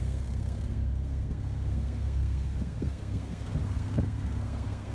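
Tour boat's motor running steadily, a low rumble, with wind buffeting the microphone.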